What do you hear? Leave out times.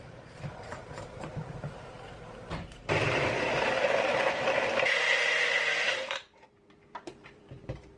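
Smoothie making: a knife knocking on a plastic cutting board a couple of times.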